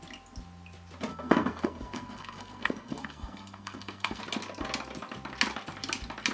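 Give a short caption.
A wooden craft stick stirring thickening slime in a plastic cup, with quick wet squelches and clicks of the stick against the cup. The sodium tetraborate activator is being worked into the glue as it turns to slime.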